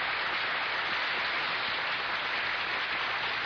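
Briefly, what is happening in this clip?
Large audience applauding.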